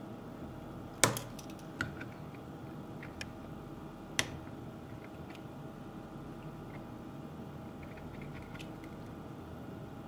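Knife blade tip clicking and scraping against the small plastic housing and rubber feet of a water leak sensor as it is probed and pried. There are a few sharp clicks, the loudest about a second in, and smaller ones up to about four seconds in, over a faint steady hum.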